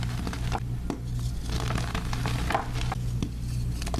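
Blocks of gym chalk crushed and crumbled in the hands: irregular dry crunches and crackles with a few sharper snaps, over a steady low hum.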